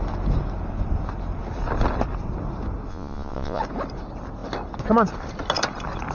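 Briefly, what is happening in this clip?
Handling noise of a plastic tackle box and a soft gear bag.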